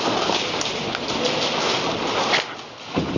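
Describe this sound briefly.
Scattered airsoft gunfire in an indoor arena: irregular sharp cracks and snaps of shots and BB impacts over a steady noisy rustle.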